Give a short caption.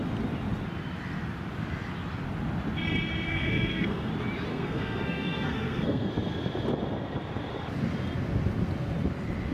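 Road traffic running by.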